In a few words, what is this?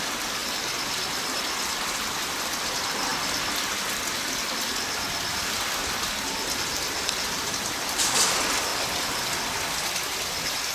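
ambience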